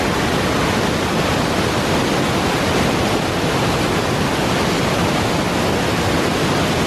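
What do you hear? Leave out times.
Brook waterfall cascading over boulders: a loud, steady rush of falling water.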